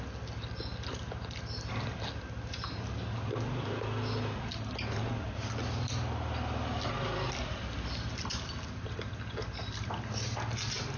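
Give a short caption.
A person chewing mouthfuls of rice and chicken curry eaten by hand, with many short clicks scattered throughout and a steady low hum underneath.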